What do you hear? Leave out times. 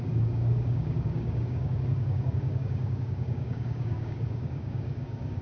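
Cummins ISL9 diesel engine of a NABI 40-SFW transit bus, heard from on board while the bus is driven in traffic.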